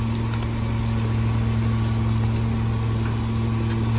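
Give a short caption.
McNeilus rear-loader garbage truck running steadily while its hydraulic packer blade compacts a load out of the hopper, with sharp clunks.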